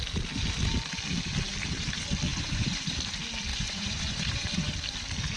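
Perch frying in oil in a pan over a wood fire, a steady sizzle, under a louder, uneven low rumble.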